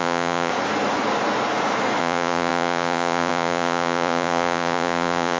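Steady rush of air from a laboratory biosafety cabinet's blower running.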